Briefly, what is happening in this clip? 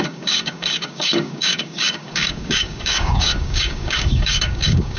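Hand ratchet with a 15 mm socket turning a bolt on a Ford F350's front sway bar bushing bracket.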